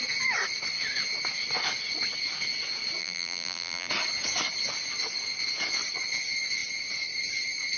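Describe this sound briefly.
Steady, high-pitched insect drone on one unchanging pitch.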